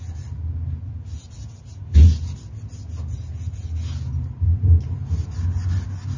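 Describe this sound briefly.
A cloth damp with alcohol being rubbed back and forth over a wall, scrubbing off crayon marks: an uneven, soft scraping.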